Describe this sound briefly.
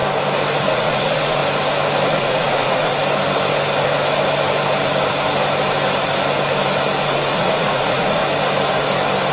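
Uten 959D hot air rework station's handpiece fan blowing steadily in its automatic cool-down cycle, pushing air through the heater to cool it after desoldering: an even rush of air with a faint low motor hum.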